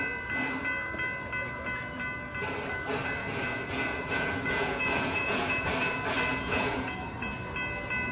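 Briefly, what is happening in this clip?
Railroad crossing bell ringing in quick, even repeated strikes, its tones held without a break, while a train passes.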